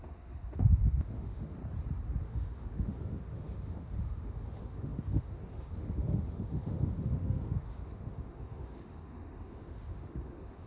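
Insects trilling steadily at a high pitch, a continuous buzz that swells slightly now and then, over irregular low rumbling and soft thumps, the loudest thump about half a second in.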